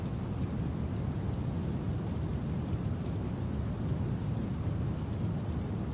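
Steady rain-and-thunderstorm ambience: an even, unbroken wash of noise, heaviest in a low rumble.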